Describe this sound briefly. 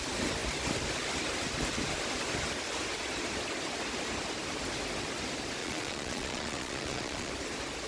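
Heavy storm rain and high wind through the trees as a steady rushing hiss.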